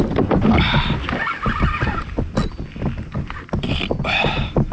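Spinning reel being wound while playing a hooked fish on a bent rod, with irregular clicks and knocks and two short rasping stretches, about a second in and around four seconds.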